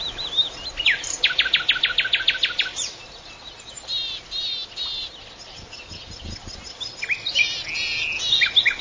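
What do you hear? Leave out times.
Wetland birdsong soundscape.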